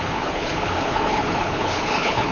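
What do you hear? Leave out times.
Inside an R160A-2 New York subway car running on the E line: steady rumble of wheels and running gear, with a faint steady whine and a few clacks over rail joints.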